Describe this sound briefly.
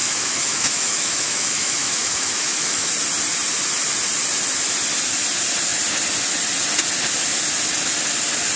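Plastic film pelletizing line running: a loud steady hiss of machinery, with a few sharp ticks now and then.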